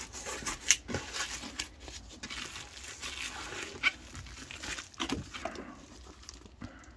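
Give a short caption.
Hands opening a taped cardboard box and unpacking bubble-wrapped contents: cardboard scraping and tearing, plastic wrap crinkling, and scattered knocks and clicks.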